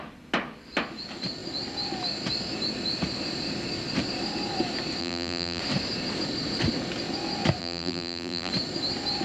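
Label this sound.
hammer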